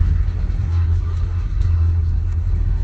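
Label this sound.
boat engine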